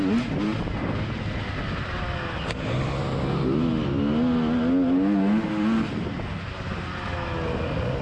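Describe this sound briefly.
Dirt bike engine revving up and down as it is ridden hard along a twisting woodland trail, heard close from the rider's helmet.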